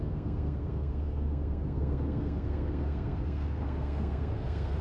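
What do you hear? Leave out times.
Outboard motor running steadily at speed as a small boat drives across the water, with wind buffeting the microphone and water rushing along the hull.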